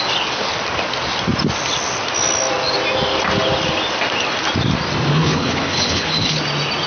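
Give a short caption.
A young foal's hooves thudding on pasture grass as it gallops.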